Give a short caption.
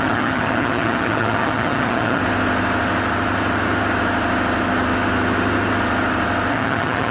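Ship's diesel machinery running steadily in the engine room: a constant low drone with several unchanging tones over it.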